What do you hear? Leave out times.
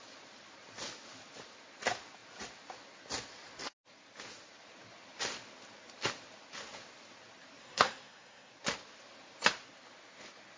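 A machete chopping through brush and dry stalks.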